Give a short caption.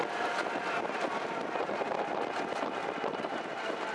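People's voices calling out during a harness race.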